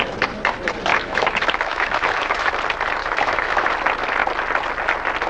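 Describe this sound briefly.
A crowd applauding.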